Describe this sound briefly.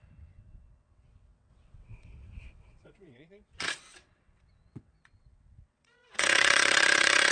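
Cordless drill run on the manual input of a barn-curtain winch motor.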